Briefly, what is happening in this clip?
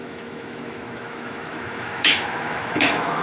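Tile nippers snapping bits off porcelain tile: about ten sharp cracks, some in quick pairs, scattered through the stretch. Softer rustling of tile pieces being handled on a towel comes in between.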